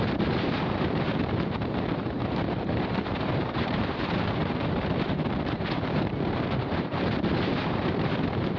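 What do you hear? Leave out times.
Strong gusty wind blowing over the microphone: loud, continuous wind noise that rises and dips with the gusts.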